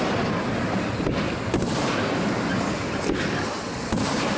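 Aerial fireworks shells bursting overhead: several sharp booms, the loudest about four seconds in, over a continuous wash of noise.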